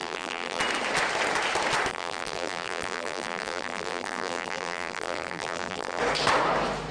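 Audience applauding: a dense, even patter of many hands clapping. About five and a half seconds in come two louder knocks.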